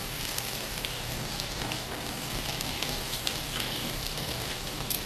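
Thin-sliced pork belly and kimchi sizzling on a hot cast-iron lid griddle, a steady hiss with fat crackling and spitting. A sharp click sounds about four and a half seconds in.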